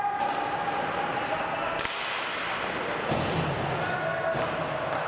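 Ice hockey play: skates scraping on the ice under steady arena noise, with a sharp crack of stick on puck about two seconds in and softer knocks of stick and puck a little later.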